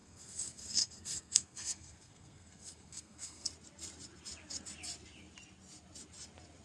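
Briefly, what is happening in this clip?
Potato being peeled on a boti, the upright kitchen blade.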